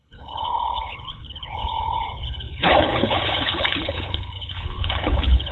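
A sudden splash about halfway through, then continued splashing as a hooked rohu thrashes at the water's surface on the line. Two short steady whistles come before the splash.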